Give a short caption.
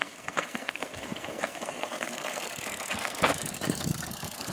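Mountain bike coming down a loose rocky trail, its tyres crunching over scree and the bike rattling.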